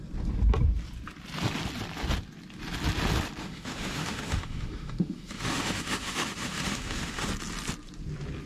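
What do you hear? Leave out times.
Thin plastic bag and disposable plastic gloves crinkling and rustling in irregular bursts as they are handled.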